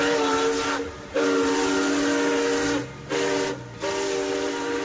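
Steam locomotive chime whistle, several notes sounding together over a hiss of steam, blown long, long, short, long: the grade-crossing signal.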